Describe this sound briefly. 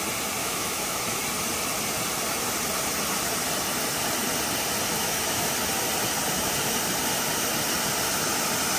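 Small waterfall pouring steadily into its plunge pool, an even, unbroken rush of water.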